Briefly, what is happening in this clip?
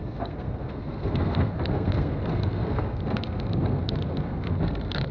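Cabin sound of a 2006 Holden Barina driven hard on a dirt khanacross course: the engine and tyre rumble run throughout, with a rapid scatter of sharp ticks from gravel striking the underbody and wheel arches.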